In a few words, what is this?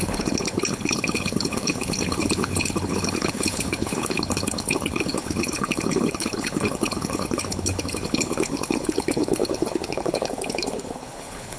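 bubbling liquid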